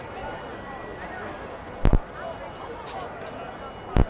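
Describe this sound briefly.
Open-air rugby pitch ambience with faint, distant talk and shouts from players.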